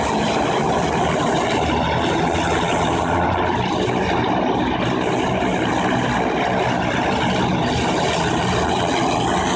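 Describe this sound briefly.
A turbine-converted Grumman Goose amphibian's turboprop engine starting up.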